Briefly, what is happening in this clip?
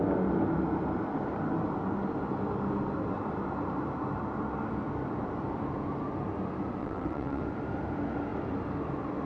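Fire engine siren wailing in slow rises and falls of pitch, heard from afar over a steady hum of city traffic.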